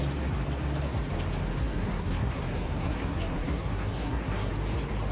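Steady rain falling in a dense, even hiss. It cuts off suddenly near the end.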